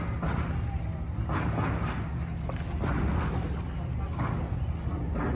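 Indistinct voices over a steady low hum, with scattered short noisy sounds.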